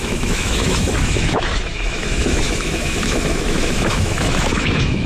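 Mountain bike riding fast down a dirt trail: wind buffeting the microphone over a steady tyre rumble, with frequent short knocks and rattles from the bike on the rough ground.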